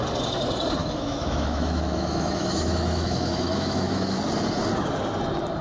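Scania 530 truck's V8 diesel engine driving past and pulling away, a loud, steady, deep engine and exhaust drone that eases slightly about half a second in and swells again.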